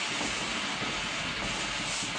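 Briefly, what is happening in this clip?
Automated testing and sorting machine for mobile-phone cooling plates running: a steady hiss with light mechanical clicking and clatter.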